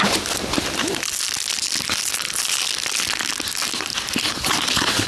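Plastic food packaging crinkling and rustling as it is handled, with many small crackles.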